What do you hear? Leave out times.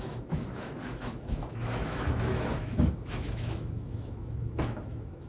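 Rustling of cardboard and packing material as a speaker stand is lifted out of its shipping box.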